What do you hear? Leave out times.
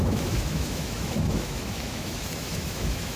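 Rain and thunder: steady rain fades in.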